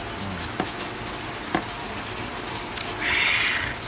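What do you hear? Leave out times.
Steady rain falling.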